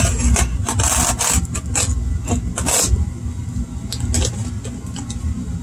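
Utility knife slicing through packing tape on a cardboard box: a run of sharp scraping, crackling strokes, the loudest about three seconds in. After that come lighter taps and rustles as the tape is handled.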